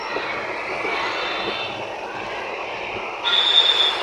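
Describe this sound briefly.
Street traffic noise.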